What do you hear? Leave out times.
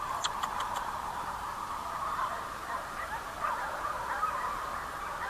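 A steady chorus of many dogs barking and yelping in the distance.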